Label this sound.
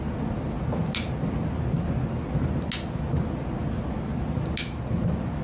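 glue gun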